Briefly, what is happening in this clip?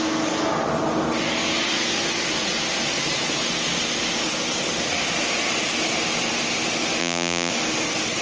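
Steady hissing noise of stone-cutting machinery in a granite workshop.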